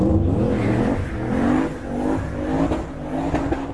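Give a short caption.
Car engines revving hard during burnouts, with tyre squeal.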